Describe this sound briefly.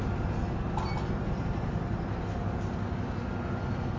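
Steady low drone of a car ferry's engines and machinery heard inside the passenger deck.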